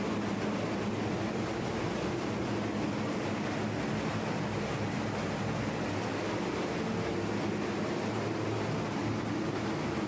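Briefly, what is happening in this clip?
Loud, steady engine-room machinery noise aboard an LNG carrier with dual-fuel diesel-electric propulsion.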